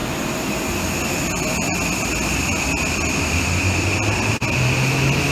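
Electric train moving past slowly with a steady high whine and running noise. About three and a half seconds in, low traction-motor tones begin to rise in pitch as the train picks up speed.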